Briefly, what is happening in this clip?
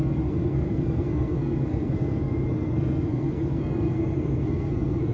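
Boeing 737-800 cabin noise heard from a seat beside the wing during descent: its CFM56-7B turbofan engines and the airflow make a steady low drone.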